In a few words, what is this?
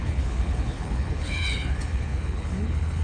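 cat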